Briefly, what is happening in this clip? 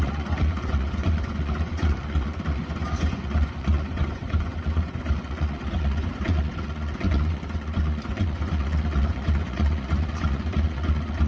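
Tractor diesel engine running steadily, driving the rear crane boom and post hole digger attachment.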